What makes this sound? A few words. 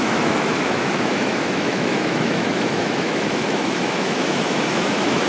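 ocean waves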